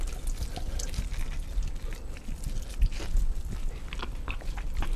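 Gloved hands tearing apart a whole roast chicken close to the microphone: many short, wet, crackly rips and squelches of skin and meat.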